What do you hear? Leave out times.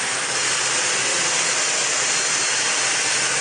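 Steady, even hiss of an aircraft's turbine engine running at an airport.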